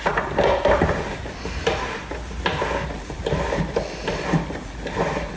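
Vinyl record being turned by hand through a Spin-Clean Record Washer Mk II: faint, irregular clicks and rubbing as the disc turns against the washer's pads and plastic rollers, busiest about half a second in.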